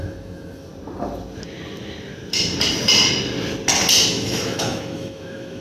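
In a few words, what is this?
kitchen items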